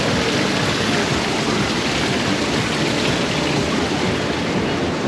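Steady outdoor street ambience: an even wash of noise with faint voices of passers-by mixed in.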